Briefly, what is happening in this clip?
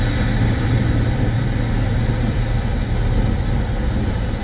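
Steady road noise of a car driving at motorway speed, heard from inside the cabin: a constant deep rumble of tyres and engine with a steady hum.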